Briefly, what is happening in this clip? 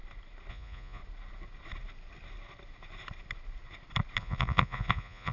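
Trek Rail 9.8 electric mountain bike ridden fast over a rough forest singletrack: irregular clatter and thumps as it hits bumps, over a steady rushing of tyre and wind noise.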